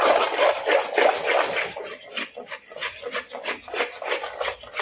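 Metal spoon stirring and scraping thick, wet almond halwa around a metal kadai: quick squelching, scraping strokes, heavier for the first two seconds and then lighter and more broken. The halwa is being cooked down in ghee after the sugar has melted, until it thickens.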